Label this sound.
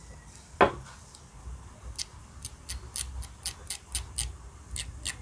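vape coil test-firing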